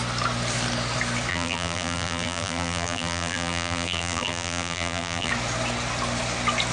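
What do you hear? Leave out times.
Aquarium bubbling: streams of air bubbles rising and breaking at the water surface with many small plinks and drips, over a steady low hum from the tank's pump.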